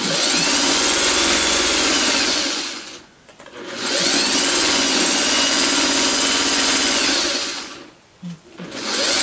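Electric sewing machine stitching a seam in three runs with short pauses between, its motor whine rising as it speeds up and falling as it slows within each run.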